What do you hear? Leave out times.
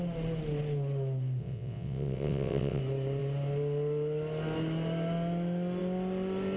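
Renault Clio Cup race car's four-cylinder engine heard from inside the cockpit, pulling hard and climbing in pitch through several upshifts.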